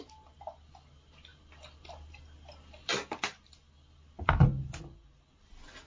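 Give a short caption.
Kitchen work sounds: scattered clinks and knocks of utensils and cookware.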